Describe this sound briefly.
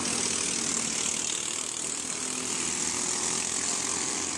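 Several small microstock race cars racing on a short asphalt oval, their engines running hard together and swelling and fading as the pack laps.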